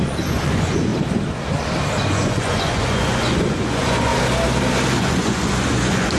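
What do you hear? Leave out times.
Street traffic noise: car engines running with a steady low hum under a general haze of city noise.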